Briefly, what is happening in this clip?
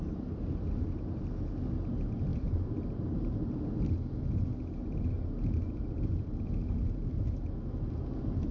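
Steady low rumble of a car cruising at motorway speed, heard inside the cabin: tyre, road and engine noise, with no marked changes.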